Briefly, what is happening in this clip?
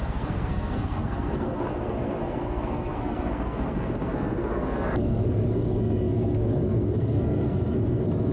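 Ka-52 attack helicopter's coaxial rotors and twin turbine engines running as it flies by low, a steady drone with fast rotor chop.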